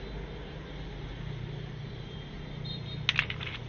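Rough agate stones clicking against one another as a hand picks through a pile: a quick cluster of clicks about three seconds in, over a steady low background hum.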